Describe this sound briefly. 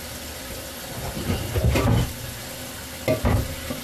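Kitchen tap running steadily into a stainless-steel sink while fish are rinsed under the stream.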